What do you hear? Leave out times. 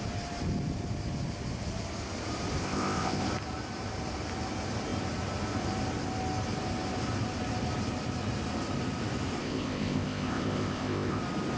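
Locomotive-hauled train of Corail passenger coaches rolling past close by: a steady rumble and clatter of wheels on the rails.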